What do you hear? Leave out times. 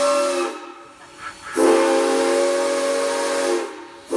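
Southern Pacific six-chime steam whistle on steam locomotive #475 blowing three long blasts, each a steady chord of several tones, with short gaps between them.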